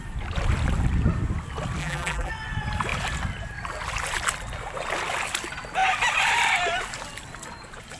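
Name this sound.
rooster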